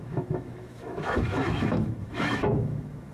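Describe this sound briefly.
Diffuser plate being scraped and slid back into place in an outdoor wood boiler's heat exchanger.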